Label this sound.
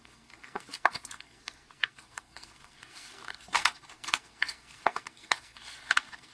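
plastic packaging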